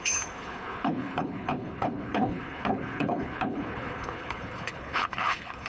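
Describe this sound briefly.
Hammer blows on a car's front suspension control arm, knocking it into position to line up its bolt holes.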